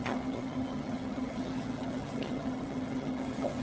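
Steady room tone: a constant low electrical-sounding hum with an even hiss, and one faint click about a quarter second in.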